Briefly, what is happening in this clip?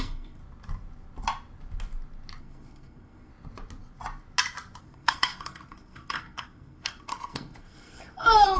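Hockey trading cards and torn foil pack wrappers being handled: scattered sharp clicks and short rustles as cards are pulled and sorted.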